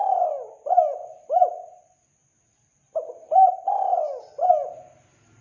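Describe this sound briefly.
Spotted dove cooing: five phrases, each a quick run of four or five coos whose notes bend up and down, separated by short pauses.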